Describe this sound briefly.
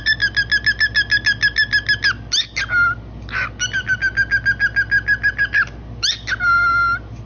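Cockatiel whistling a repeated phrase.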